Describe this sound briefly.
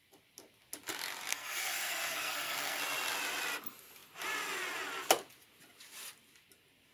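Makita cordless drill driving wood screws into a plywood plate on a workbench leg.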